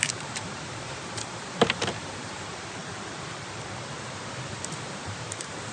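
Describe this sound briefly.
A few short, sharp clicks and cracks of a large prawn's shell being worked by hand.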